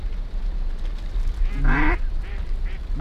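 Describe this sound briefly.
Mallard quacking.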